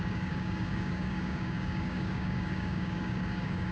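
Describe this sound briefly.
Steady cabin noise inside a Boeing 787-8 airliner during pushback: a constant hum with several steady whining tones that do not change.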